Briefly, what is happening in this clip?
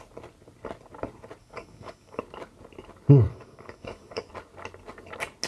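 Close-miked chewing of a soft, saucy multi-patty beef burger (a Burger King Stacker 4 Whopper): wet, smacking mouth sounds with small crunches.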